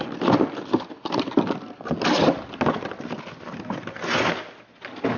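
Trading-card pack wrappers being torn open and crinkled by hand, with cards handled in between. It comes as a run of loud rustling, tearing bursts, the two strongest near the middle and about two-thirds through.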